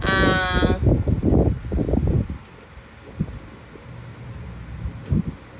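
A voice drawing out a wavering, hesitant "à..." for under a second, followed by muffled low sounds and then a quieter background with a few soft thumps.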